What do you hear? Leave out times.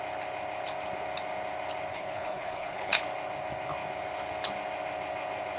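Steady electrical-sounding hum of room noise, with a few faint sharp clicks.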